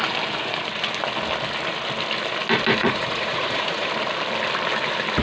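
Beef pulao rice simmering and sizzling in the last of its cooking water in an aluminium pot, stirred with a wooden spoon, as the water is cooked off before the rice is sealed to steam. About two and a half seconds in come three quick, sharp knocks.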